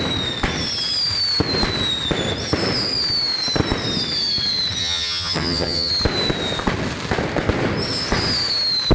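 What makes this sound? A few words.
fireworks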